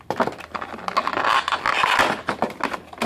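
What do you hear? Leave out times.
A toy figure's clear plastic blister packaging and cardboard box being handled and pulled apart: irregular crackling, crinkling and sharp plastic clicks.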